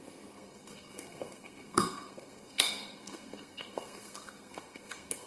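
Forks and knives clinking against plates, two sharp clinks about a second apart among a few faint ticks.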